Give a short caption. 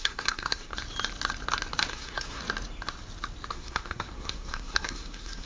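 Wooden stick stirring thick acrylic paint, thinned with a squirt of water, in a plastic cup: faint, irregular little clicks and scrapes as the stick works the paint against the cup.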